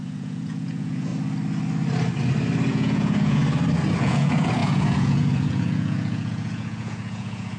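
A motor vehicle's engine droning past, growing louder to a peak about halfway through and then fading away.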